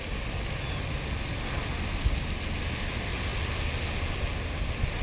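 Steady outdoor noise: wind rumbling on the microphone under an even hiss.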